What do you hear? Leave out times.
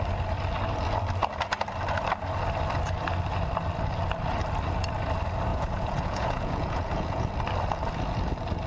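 Steady riding noise from a bike in motion.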